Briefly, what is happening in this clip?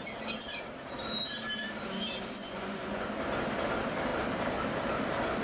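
ChME3T shunting locomotive's diesel engine running as it moves passenger coaches at slow speed.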